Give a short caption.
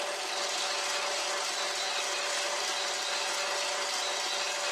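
Mini lathe running with a steady gear-and-motor whine while a strip of abrasive cloth is held against a small spinning steel pin, rounding its tip into a ball shape.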